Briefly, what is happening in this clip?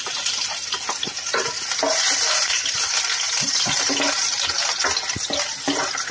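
Chopped garlic sizzling in hot oil in a frying pan while a spatula stirs and scrapes it, the garlic being sautéed to brown.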